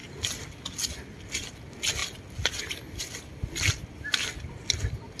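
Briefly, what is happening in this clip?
Footsteps swishing and crunching through grass and dry fallen leaves at a steady walking pace.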